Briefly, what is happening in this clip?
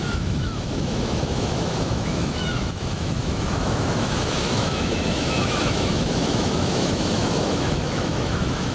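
Ocean surf breaking on a beach: a continuous rush of churning, foaming water, with wind buffeting the microphone.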